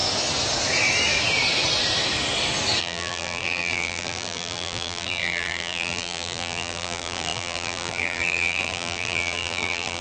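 Outdoor nature ambience: a steady background hiss with short high-pitched wildlife calls every second or two, loudest about three and a half and eight and a half seconds in.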